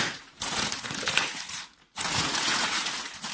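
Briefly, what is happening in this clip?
Plastic mailer bags crinkling and rustling in a dense, irregular run of crackles with brief pauses, as they are cut, torn open and pulled off a parcel by hand.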